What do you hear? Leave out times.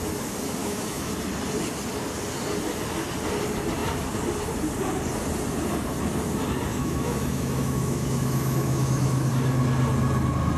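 Covered hopper cars of a freight train rolling past on a curve: steady wheel-on-rail rumble and clatter, with faint high wheel squeal now and then.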